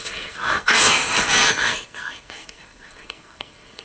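A woman whispering briefly under her breath for about a second, then near silence.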